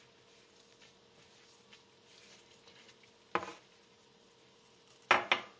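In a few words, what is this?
dough mixing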